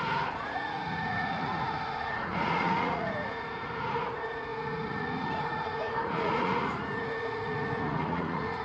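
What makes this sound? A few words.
children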